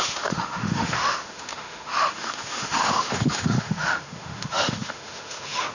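Bull terrier making short, irregular dog sounds while playing with a branch.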